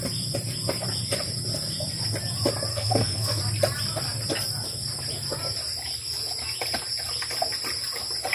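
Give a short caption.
Doberman eating dry kibble from a plastic bowl: faint, irregular crunching and chewing clicks. A steady high chirring of crickets runs behind it.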